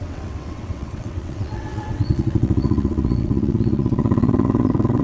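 An engine running with a fast, even pulse, growing louder about halfway through.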